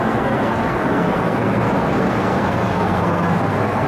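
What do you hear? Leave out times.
Steady engine rumble from idling vehicles, a low hum drifting slightly in pitch over a constant hiss.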